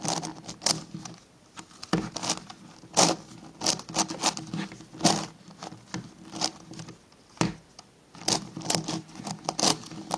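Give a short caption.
MF8 Gigaminx twisty puzzle being turned by hand: quick runs of plastic layers clicking and clacking as they turn.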